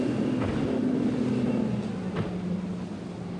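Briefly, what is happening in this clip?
Outboard motor of a center-console boat running at speed as it passes and draws away, its engine tone falling in pitch and fading, over the rush of spray and wind on the microphone.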